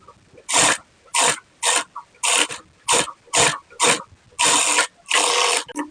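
Industrial sewing machine stitching a neck binding in about ten short spurts, each a soft rasping run of stitches under a second long.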